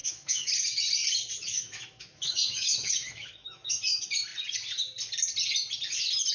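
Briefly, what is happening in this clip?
A flock of caged lovebirds chattering and squawking, a dense, high-pitched shrill calling that comes in bursts with brief gaps.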